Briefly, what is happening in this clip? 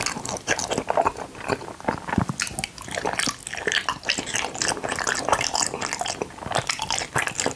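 Close-miked chewing and biting of Kororo jelly, juice-filled gummy candies, with many quick, irregular mouth clicks and crackles.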